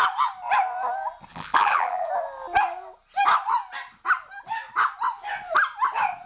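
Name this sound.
dog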